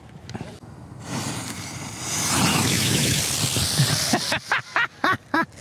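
Tropic Butterflies firework 'bird', a small winged ground-lit spinner with a green rise and gold sparks, hissing as its charge burns and it lifts off. The hiss swells about a second in, holds loud for about two seconds, then stops.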